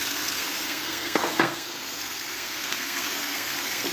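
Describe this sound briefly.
Chicken breast fillets sizzling steadily as they fry in a pan.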